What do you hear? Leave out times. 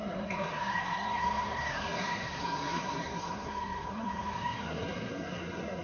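Two EMD GP38-2 diesel switching locomotives with 16-cylinder two-stroke engines running under load as they move a cut of freight cars, with a steady low engine drone and the clatter of the cars.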